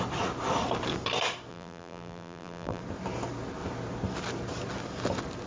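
Hand brayer rolling and rubbing over a laminated vinyl sticker sheet on a desk, with a brief louder clatter about a second in. After that come quieter rubbing and a few light ticks as fingers press the laminate flat to push out an air bubble.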